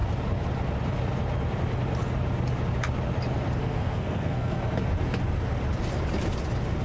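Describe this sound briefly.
Semi-truck's diesel engine running steadily at highway cruise on cruise control, with tyre and road noise, heard from inside the cab.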